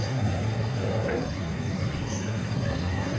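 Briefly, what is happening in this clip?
Steady rumble of heavy traffic at a busy city intersection: tour bus and motorbike engines passing.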